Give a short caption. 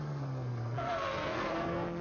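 Silva Stryker kit car's engine under racing load, heard from the open cockpit: the note climbs slowly through each gear and drops sharply at each change or lift, several times, with a few short bursts of tyre squeal. The car is running with a serious misfire, which the driver puts down to carburation trouble from a faulty fuel pump.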